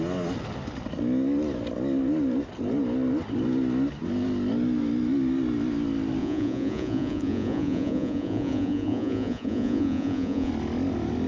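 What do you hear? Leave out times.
Enduro motorcycle engine revving up and down without pause, its pitch constantly rising and falling.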